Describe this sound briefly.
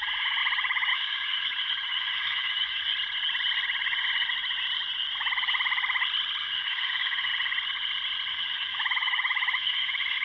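Frog chorus.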